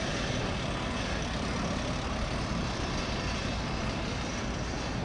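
Steady, busy city street noise, mostly road traffic.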